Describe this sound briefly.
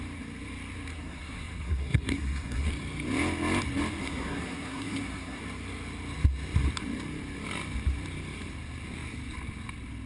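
Can-Am Outlander ATV engine running hard under race load, its pitch rising and falling as the throttle is worked.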